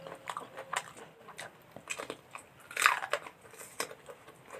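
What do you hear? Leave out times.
Close-up chewing and wet mouth sounds of someone eating chicken curry and rice by hand, with scattered lip smacks and soft clicks.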